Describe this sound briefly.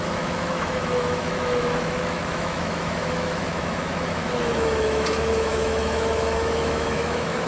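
Komatsu PC200 long-reach excavator's diesel engine running continuously as the machine works, its pitch wavering and dipping slightly as the arm and bucket move.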